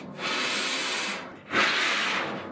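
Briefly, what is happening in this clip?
A chain hoist being handled and hung up: rubbing, scraping noise in three long stretches.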